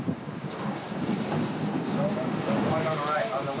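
Wind on the microphone over a sportfishing boat running at sea, with voices shouting indistinctly in the second half.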